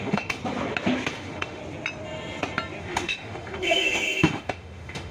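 Butcher's cleaver and beef knocking on a wooden log chopping block: a scatter of sharp knocks. A loud, short horn-like blare about three and a half seconds in.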